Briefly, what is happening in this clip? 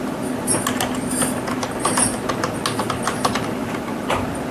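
Computer keyboard being typed on: faint, irregular keystroke clicks in quick runs, over a low steady hum.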